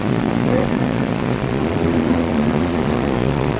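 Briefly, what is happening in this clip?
A steady, low mechanical hum with an unchanging pitch.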